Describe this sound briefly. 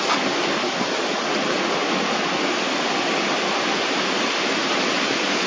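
Steady outdoor background hiss.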